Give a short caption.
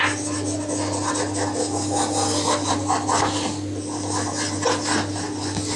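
Graphite pencil scratching on paper in short strokes as lines are sketched, broken by several sharp clicks. A faint steady hum runs underneath.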